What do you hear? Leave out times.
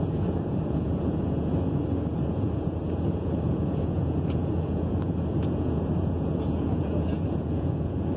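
Steady, deep, even cabin noise of a jet airliner in cruise flight: engine and airflow noise heard from inside the cabin at a window seat.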